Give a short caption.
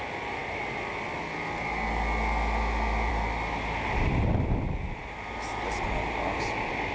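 2010 Goodman 5-ton central air conditioner condenser running: a steady fan rush over a low compressor hum.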